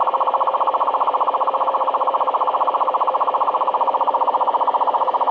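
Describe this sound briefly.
Sony ICF-SW7600G portable radio playing an unidentified signal on 1260 kHz medium wave, received in SSB/USB mode: a steady tone under a dense buzzing band whose pitch drifts slightly up and down, growing a little louder. The uploader suspects it is a utility station.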